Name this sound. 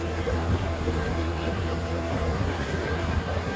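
bulldozer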